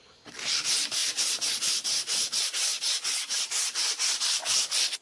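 Hand sanding: a sheet of sandpaper rubbed quickly back and forth over the end of a fiberglass landing-gear leg, about five strokes a second, taking a little material off so the tight axle tube will slide on. Just before the end the strokes give way to a steady hiss.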